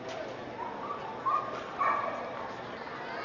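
A dog yipping: two short sharp yips a little under one and a half seconds in, then a high call that falls in pitch near the end.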